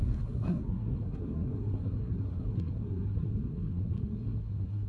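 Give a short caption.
Road and engine noise inside a moving car's cabin.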